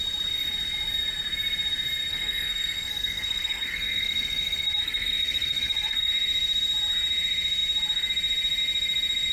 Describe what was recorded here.
Bukit Teresek Hill, rainforest ambience around noon, (zoom h2, binaural)